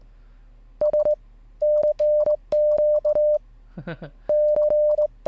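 Morse code sidetone from a web-based Morse trainer, one steady beep keyed by hand with a mouse button into uneven dits and dahs at slow speed, with a sharp click at the press and release of each element.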